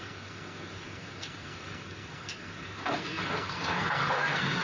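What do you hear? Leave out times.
A quiet room with a few faint clicks.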